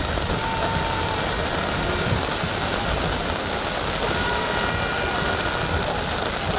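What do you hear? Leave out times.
Steady rain hiss.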